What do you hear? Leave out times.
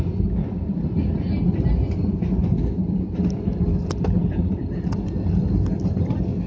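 Jet airliner landing, heard inside the cabin.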